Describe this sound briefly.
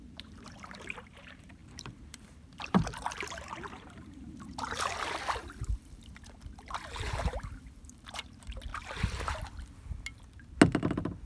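Kayak paddle strokes on calm river water.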